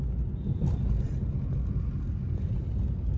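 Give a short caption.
Steady low rumble of a car's engine and tyres heard inside the cabin while driving along a town road.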